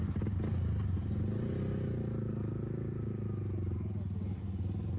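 Motorcycle engines running steadily at idle, the nearest a Yamaha R15 V3's single-cylinder engine.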